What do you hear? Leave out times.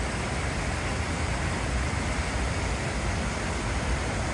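Waterfall in full spring snowmelt flood: a loud, steady rush of falling water, broken by a few brief cuts.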